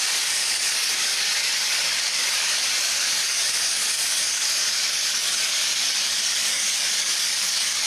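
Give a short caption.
Isle of Man Railway narrow-gauge steam tank locomotives.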